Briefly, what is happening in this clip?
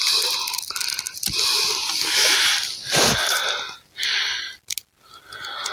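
Thin dry twigs crackling faintly as a small campfire catches from a lighter flame.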